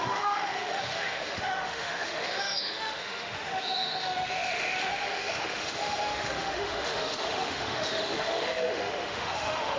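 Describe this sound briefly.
Live gym sound of a basketball game: a ball bouncing on the hardwood court under steady crowd and bench chatter, echoing in a large hall, with a few short high sneaker squeaks.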